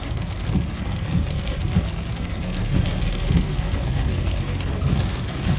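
Car moving on a wet road, heard from inside the cabin: a steady low rumble of engine and tyres, with rain on the windscreen.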